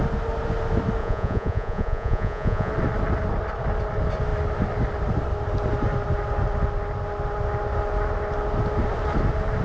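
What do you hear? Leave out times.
Motorcycle engine running steadily at cruising speed.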